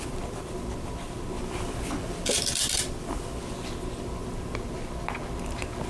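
Hands handling fabric and pins: a short rustle about halfway through and a faint click near the end, over a steady hum.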